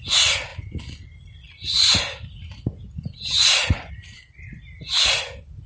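Sharp, forceful exhalations, one with each karate knee strike, four in a row about every one and a half seconds.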